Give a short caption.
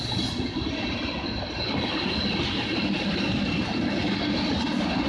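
Tank cars of a BNSF ethanol freight train rolling steadily past, steel wheels clattering over the rails, with a steady high ringing running over the rumble.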